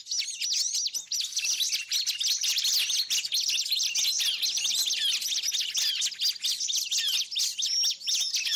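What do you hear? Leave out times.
A dense chorus of many small songbirds chirping and twittering without pause, the calls overlapping thickly, as in a mixed bird-lure recording meant to draw small birds in.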